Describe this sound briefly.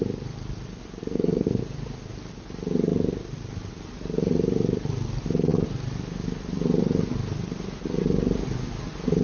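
Domestic cat purring.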